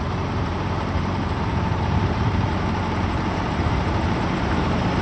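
Heavy diesel engine of a parked semi truck idling steadily, growing a little louder toward the end.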